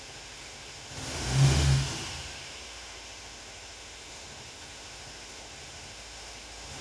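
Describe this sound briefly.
Honda Lead 125 scooter's single-cylinder four-stroke engine idling steadily just after starting.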